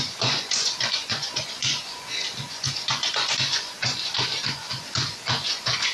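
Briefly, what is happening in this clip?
Fingertips patting and pressing a square of oiled msemen dough flat on a granite countertop.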